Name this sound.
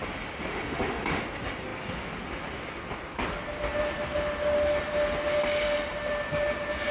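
passenger train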